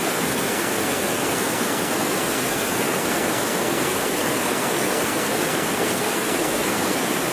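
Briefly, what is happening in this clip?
Floodwater rushing in a steady, loud, unbroken roar of water noise.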